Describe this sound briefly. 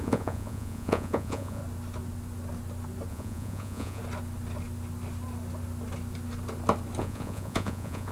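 Plastic action-figure packaging handled by hand: scattered clicks and crackles of a clear plastic blister tray, over a steady low hum.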